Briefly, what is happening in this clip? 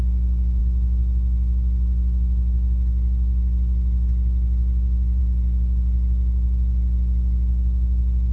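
Steady low hum that never changes, with no other sound. This is the transfer noise of a silent Super 8 home movie.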